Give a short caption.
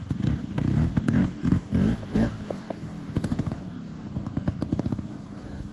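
A 2016 Beta Evo single-cylinder two-stroke trials motorcycle being ridden.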